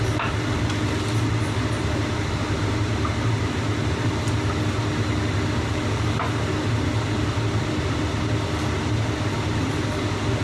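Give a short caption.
Steady low mechanical hum in a kitchen, with a few light, sharp clicks.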